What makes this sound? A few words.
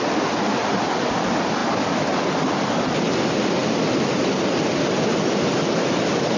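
stream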